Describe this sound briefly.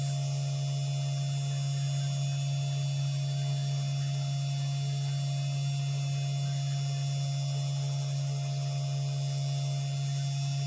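Mini CNC 3018 Pro's brushed DC spindle motor running at steady speed, a loud even hum with a high whine over it, while the machine engraves lettering into soft modelling clay.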